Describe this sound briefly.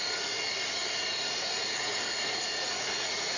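Dumore toolpost grinder running at speed, its wheel grinding the 60-degree point of a lathe center that the lathe turns in reverse, with a shop vacuum drawing off the grinding dust.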